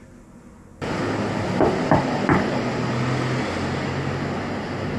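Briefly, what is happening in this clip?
A fist knocking on a front door.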